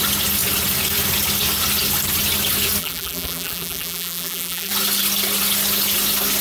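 Water running steadily, like a tap or hose filling a tub, over a steady low hum; a low rumble underneath stops a little over halfway through.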